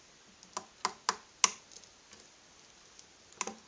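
Light, sharp clicks of hard parts being handled at a drill press, with a plywood jig held against the chuck. There are four in quick succession about a second in, then a quick double click near the end.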